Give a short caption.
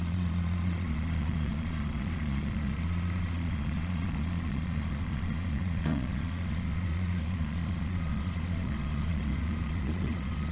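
Kubota BX23S compact tractor's three-cylinder diesel engine running at a steady speed.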